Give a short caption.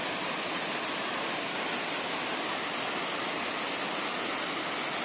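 Bertha Falls, a mountain waterfall tumbling over layered rock ledges, rushing in a steady, unbroken roar of falling water.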